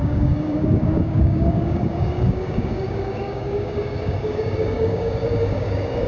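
Electric multiple-unit passenger train running past, its traction motors giving a whine that rises steadily in pitch as it picks up speed, over a low rumble.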